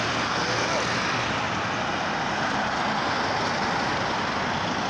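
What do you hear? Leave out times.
Steady outdoor traffic noise.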